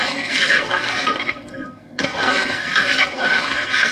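A utensil stirring Jell-O powder into hot water in a bowl, scraping and swishing against the bowl. It stops briefly about halfway through, then starts again.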